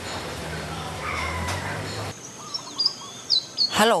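A steady background of noise with a low hum that drops away suddenly a little past halfway, giving way to quieter outdoor ambience with a few short bird chirps near the end.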